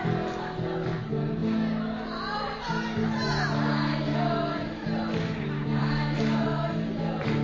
Zhengxing, Jinfeng Township 金峰鄉 - In tribal streets
In tribal streets, Paiwan people
Taitung County, Jinfeng Township